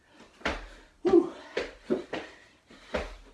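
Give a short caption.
Burpees on a plastic aerobic step.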